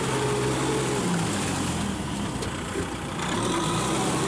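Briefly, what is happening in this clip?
Kubota tractor's diesel engine working under load as it drives a rear rotary tiller through a flooded rice paddy.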